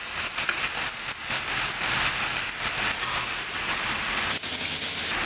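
Kung pao chicken and its sauce sizzling in a non-stick frying pan over a gas flame, with a splash of water just added: a steady crackling hiss.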